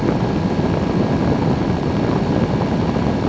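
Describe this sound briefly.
Microlight trike's engine and pusher propeller running at steady cruise power, a constant drone with a few steady tones over it, mixed with wind rushing past the wing-mounted camera.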